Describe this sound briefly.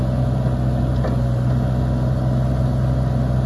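Cat mini excavator's diesel engine running steadily under load as the upper structure and boom swing from side to side.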